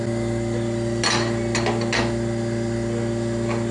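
Steady hum of lab machinery with a few short clicks and knocks from handling at a filtration test machine's round mask holder, the loudest a little over a second in and two more about a second later.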